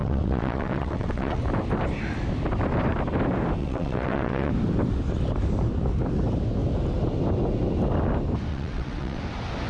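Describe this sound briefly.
Strong wind buffeting the microphone, with breaking surf behind it.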